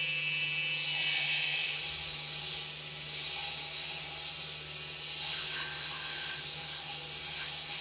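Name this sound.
spray hiss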